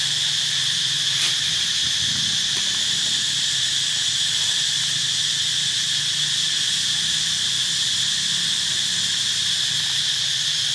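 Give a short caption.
Steady chorus of insects, a continuous high-pitched drone that does not change.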